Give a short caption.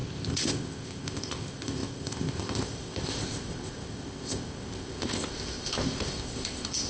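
Irregular plastic clicks, knocks and rubbing as two rods are forced into a stiff new rubber-bush clip on a plastic knapsack sprayer tank.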